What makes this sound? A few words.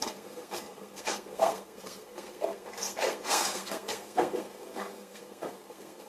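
handling noise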